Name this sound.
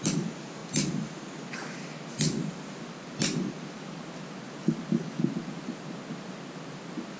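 toy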